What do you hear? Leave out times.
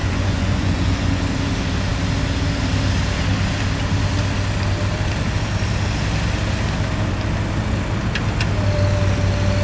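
Diesel engines of dump trucks and a crawler excavator running steadily with a deep hum, while a brief whine comes and goes several times.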